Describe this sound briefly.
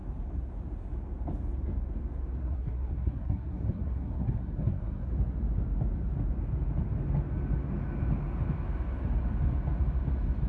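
TransPennine Express Class 802 train moving slowly alongside the platform: a steady low rumble of the train.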